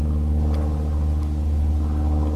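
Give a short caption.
Motor engine idling.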